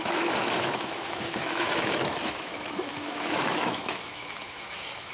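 A mountain bike riding past on a dirt trail: tyres crunching over dirt and dry leaves, with clicks and rattles, swelling a few times and dying away about four seconds in.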